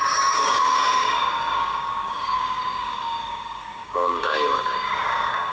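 Soundtrack of an anime episode: a steady, high, eerie held tone swells in sharply just after the start and slowly fades. About four seconds in, a character's voice begins speaking over it.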